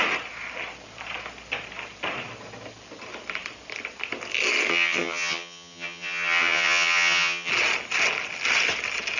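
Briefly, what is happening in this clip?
Clear plastic protective film crinkling and rustling as it is handled and pulled off a new cutting machine.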